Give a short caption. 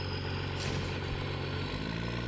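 A motor engine running with a low steady note.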